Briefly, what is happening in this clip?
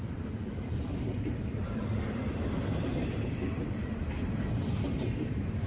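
Norfolk Southern freight train's double-stack container well cars rolling past, a steady rumble of steel wheels on rail with clacking as the wheels cross rail joints.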